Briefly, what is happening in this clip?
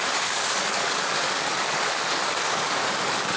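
Steady rain falling, an even hiss, with a few sharper drop taps.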